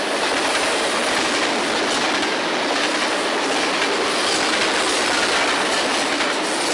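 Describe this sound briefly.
Freight train's tank cars and boxcars rolling past close by: a loud, steady noise of steel wheels running on the rails.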